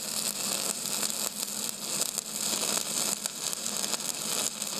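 Steady crackling hiss, strongest in the treble, with a faint low hum underneath.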